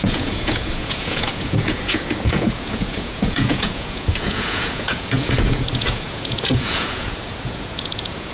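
Irregular knocks, clicks and creaks of someone moving over wooden attic floorboards and handling the camera, with the sharpest knock about a third of the way in. Short bursts of fast, faint, high ticking come and go.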